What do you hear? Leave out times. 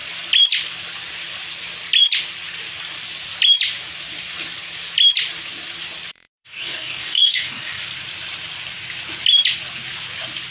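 Tailorbird (prenjak) calling.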